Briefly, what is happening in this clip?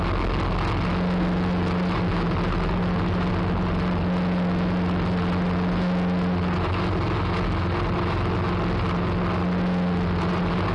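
Engine of a snow-plowing vehicle running steadily while it pushes snow, loud and close to the microphone, its pitch shifting slightly a few times.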